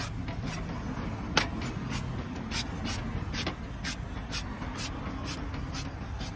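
A cleaver chopping and shaving the husk of a green young coconut on a wooden block: a quick series of sharp chops, about two a second, one louder about a second in, over a steady low rumble.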